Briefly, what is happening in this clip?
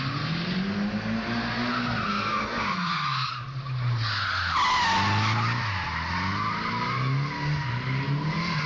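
Nissan 180SX drifting: the engine revs up and down in about five long swells while the tyres squeal without a break.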